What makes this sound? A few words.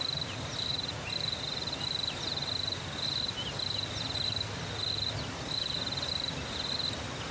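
insect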